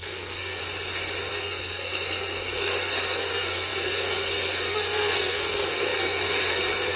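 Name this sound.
subway train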